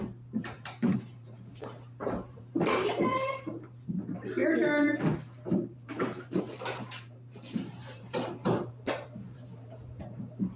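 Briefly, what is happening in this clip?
Indistinct, scattered talk from people around a large room.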